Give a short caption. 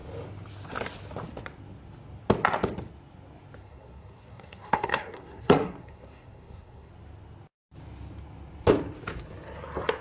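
Cardboard toy box being handled.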